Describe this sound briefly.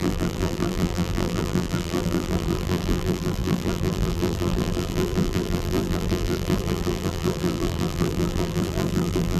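Inside the cab of Virginia & Truckee No. 29, a 1916 Baldwin steam locomotive, under way: a steady, loud rumble of the running locomotive and its wheels on the rails, with no break.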